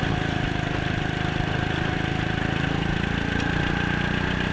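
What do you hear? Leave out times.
Go-kart engine running at speed around a track, its pitch rising and falling with the throttle.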